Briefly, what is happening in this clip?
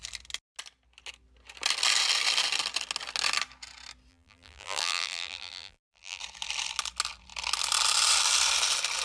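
Loose faux-pearl and clay beads clattering and rattling in a clear plastic organizer as fingers stir and scoop through them.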